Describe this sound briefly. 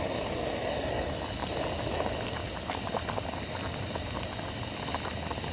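Water at a rolling boil in a stainless steel pot of saba bananas: steady bubbling with scattered small pops.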